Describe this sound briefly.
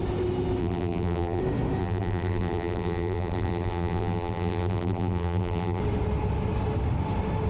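MTR East Rail Line MLR electric train heard from inside the carriage while accelerating. Its motor whine climbs steadily in pitch over a constant rumble of running noise.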